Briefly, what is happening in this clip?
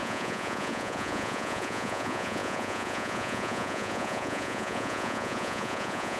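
A stream flowing, a steady, even rush of water that does not change.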